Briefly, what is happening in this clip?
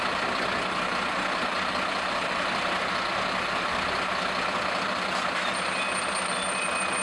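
Steady heavy-truck engine and road noise from a semi-trailer truck creeping past.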